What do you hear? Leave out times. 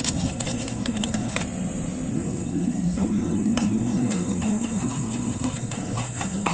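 Metal spoon stirring instant coffee in a stainless steel mug, clinking and scraping against the inside in quick, irregular light ticks, over a steady low background rumble.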